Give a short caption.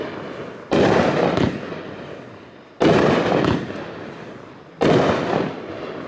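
44-shot 500-gram consumer firework cake firing its breaks and go-getters.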